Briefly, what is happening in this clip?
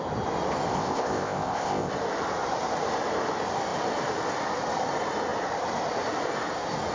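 NMBS AM08 Siemens Desiro ML electric multiple unit passing close by over a level crossing.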